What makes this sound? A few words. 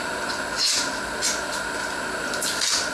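vegetable peeler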